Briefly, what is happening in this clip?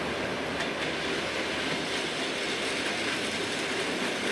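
EP2D electric multiple unit running past at close range: the steady rolling noise of its wheels on the rails.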